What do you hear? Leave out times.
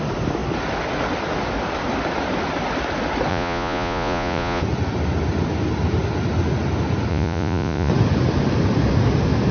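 Steady rushing of a shallow, fast-flowing river.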